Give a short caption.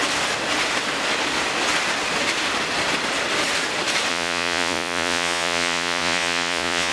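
A train of autorack freight cars rolling past close by: the steady, loud rumble and clatter of steel wheels on the rails.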